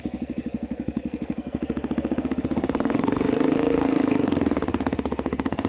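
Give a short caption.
Honda XR600R single-cylinder four-stroke dual-sport motorcycle engine running while riding along a trail, its revs rising and falling with the throttle.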